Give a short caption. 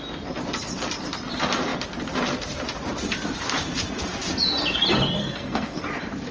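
Small birds chirping now and then.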